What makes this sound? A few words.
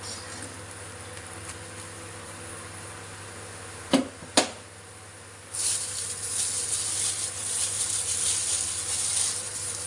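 boiling water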